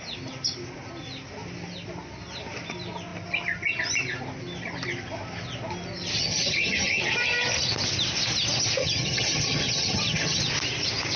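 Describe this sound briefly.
Knife sawing through a crusty baguette on a wooden chopping board in repeated short strokes.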